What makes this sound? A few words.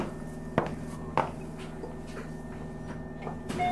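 electric train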